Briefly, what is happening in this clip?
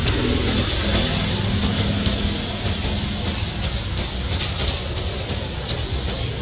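Steady low outdoor rumble.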